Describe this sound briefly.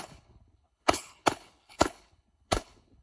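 A string of 9mm pistol shots fired during an IPSC stage.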